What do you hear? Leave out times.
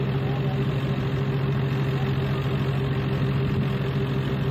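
Van engine idling with a steady hum, heard from inside the cabin.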